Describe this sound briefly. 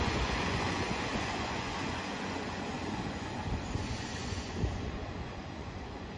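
The JR Shikoku Anpanman Torokko diesel train passing close by, a steady rumble of engine and wheels on the rails that eases slightly as the train moves off.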